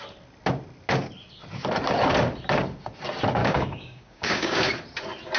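Scrap metal pieces clanking and clattering against each other and the pickup's bed as they are handled and tossed aside, a run of about half a dozen bangs and rattles.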